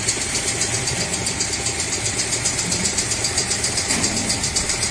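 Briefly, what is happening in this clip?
Oil-transfer pump's motor running steadily, with a fast, even pulse, as transformer oil is drawn from drums through a hose into the tank.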